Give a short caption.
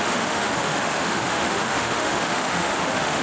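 Fast, full mountain river rushing over rocks.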